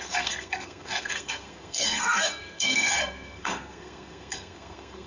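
Metal spatula scraping and clattering against a metal kadai while stirring and frying a thick spice paste. There are several scrapes, the two longest a little past the middle, then a couple of sharp taps.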